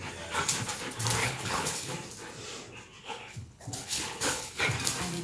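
A Beauceron and a Belgian Tervuren playing: open-mouthed, noisy panting in quick repeated breaths, with the scuffle of their movement.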